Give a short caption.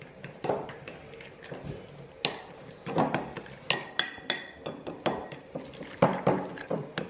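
A metal utensil stirring in a small glass bowl, clinking and scraping against the glass as egg yolks, grated cheese and pepper are beaten into carbonara sauce.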